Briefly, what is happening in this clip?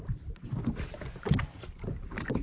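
Irregular knocks and clatter of fishing gear being handled aboard a jet ski at rest, with water lapping at the hull.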